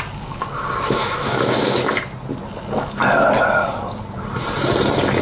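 A person slurping hot soup from a cup: two long, airy sips about three seconds apart.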